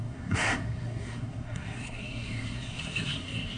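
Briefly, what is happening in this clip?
Kitchen handling noise from a metal hand-held citrus squeezer pressing lime halves over a plastic bowl.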